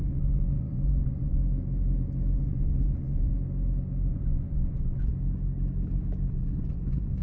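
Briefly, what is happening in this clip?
Heavy truck's diesel engine running steadily at a constant speed.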